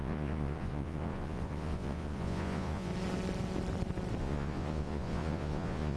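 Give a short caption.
DJI Phantom 2 quadcopter's motors and propellers buzzing steadily, heard close up from the camera mounted on the drone, with wind on the microphone. The pitch shifts a little now and then as the drone manoeuvres.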